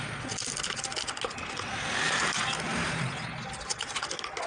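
Light, scattered clicks and scrapes of plastic on plastic: a disposable plastic cup and a plastic spoon being handled while mixing epoxy resin, with a soft rustling swell about two seconds in.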